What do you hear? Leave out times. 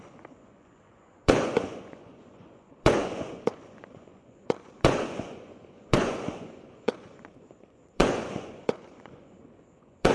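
A 49-shot, 0.8-inch consumer fireworks cake firing in a steady sequence.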